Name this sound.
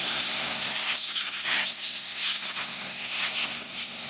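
air compressor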